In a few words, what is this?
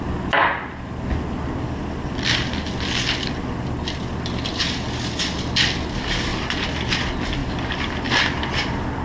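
aluminium foil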